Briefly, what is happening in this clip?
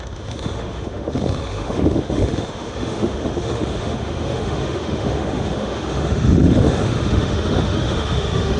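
Tractor diesel engine running, growing louder, with scattered knocks and rattles.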